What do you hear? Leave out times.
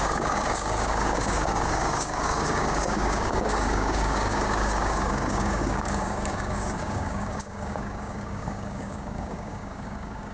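A Ford Everest SUV's engine idling steadily.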